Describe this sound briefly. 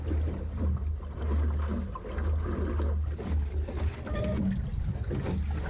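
Wind rumbling on the microphone of a camera mounted on an Optimist sailing dinghy under way, with frequent short slaps of water against the hull.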